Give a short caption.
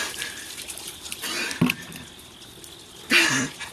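Ice water trickling and dripping off a soaked person just after the bucket is emptied over him, with short breathy gasps and cries from the cold.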